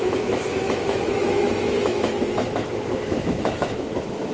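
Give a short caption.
Tobu 10000-series electric commuter train pulling out of the station.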